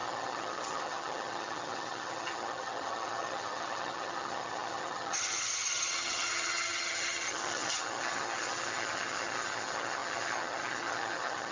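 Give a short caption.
Bandsaw motor switched on and running with a steady hum.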